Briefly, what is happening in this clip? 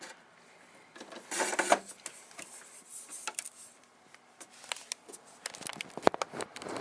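Hands handling parts inside a 2008 Mac Pro's aluminium case: scattered clicks, knocks and scrapes.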